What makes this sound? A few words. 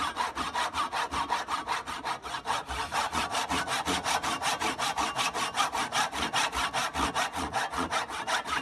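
hand saw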